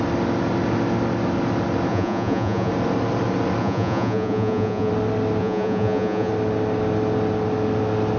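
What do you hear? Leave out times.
Kitfox light aircraft's engine and propeller running steadily in cruise flight, a constant drone heard from on board.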